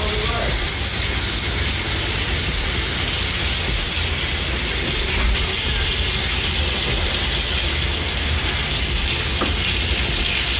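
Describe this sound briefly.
Bacon strips sizzling steadily on an electric griddle.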